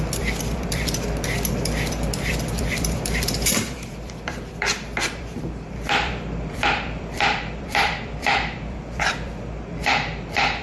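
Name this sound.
vegetable peeler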